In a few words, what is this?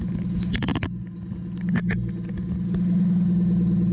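truck engine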